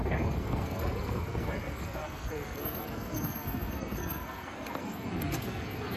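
Low, steady rumble of wind buffeting the microphone of a moving camera, with people talking nearby in snatches.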